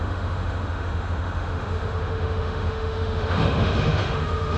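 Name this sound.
diesel engine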